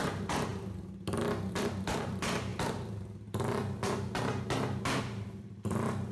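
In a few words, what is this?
motorcycle engine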